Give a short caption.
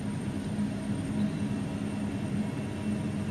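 Steady low rumble of jet airliners' engines as they taxi close by, easing slightly over the time.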